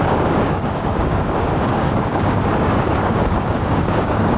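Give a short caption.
Steady wind noise buffeting the microphone of a motorcycle at highway speed, with road and engine noise mixed in underneath.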